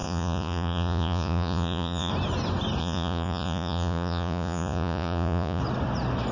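Many small birds chirping, quick falling chirps repeating throughout, over a steady low hum.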